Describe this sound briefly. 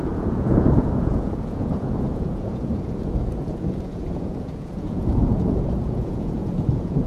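Rolling thunder.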